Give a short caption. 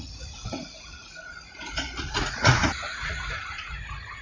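Komatsu PC78US mini excavator loading rubble into a dump truck. Its diesel engine runs steadily under irregular knocks and clatter of the steel bucket and debris.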